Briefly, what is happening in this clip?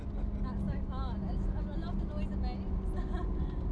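Lamborghini Aventador SV's V12 engine running at steady low revs, heard inside the cabin over heavy low road rumble, its pitch drifting only slightly as the car moves slowly.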